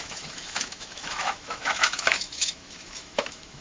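Cardboard box being opened by hand and the stock CPU cooler pulled out: irregular rustling and scraping of the cardboard packaging, with a few light clicks and knocks.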